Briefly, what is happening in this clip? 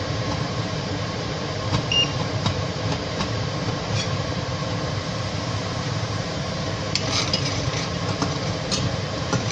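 A spoon and a glass lid clinking against a steel cooking pan as simmering curry is stirred.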